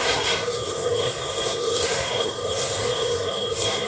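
A hand rubbing a dry, crumbly flour-and-oil mixture in a glass bowl: a faint rustling, stroke after stroke.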